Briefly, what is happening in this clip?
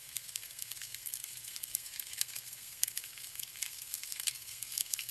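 Falling snow pattering: a dense, steady stream of tiny irregular ticks as snow grains land, with a faint steady low hum underneath.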